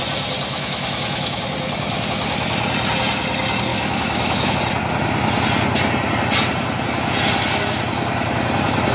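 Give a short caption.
Homemade engine-driven circular sawmill running steadily as its large blade rips a mahogany log lengthwise into a slab.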